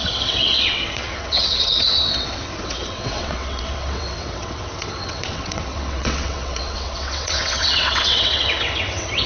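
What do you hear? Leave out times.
Forest birds chirping and singing, with irregular sharp crackles from a burning Swedish torch log fire.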